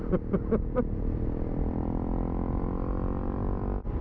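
Honda CRF250 Rally's single-cylinder engine pulling under throttle, its pitch climbing steadily for about two seconds and then levelling off near the end.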